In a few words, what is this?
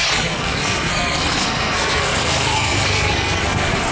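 paper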